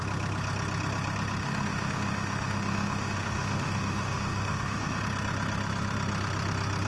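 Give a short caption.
Steady engine-like idling drone, even in pitch throughout.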